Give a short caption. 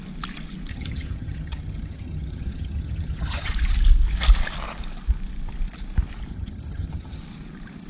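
Shallow seawater sloshing and lapping around a person wading beside a floating mat, with scattered small clicks.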